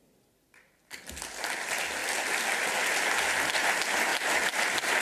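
An audience applauding. After about a second of hush, the clapping starts, swells quickly and holds steady.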